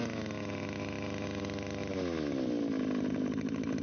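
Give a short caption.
26cc, 34 mm bore two-stroke brush cutter engine running.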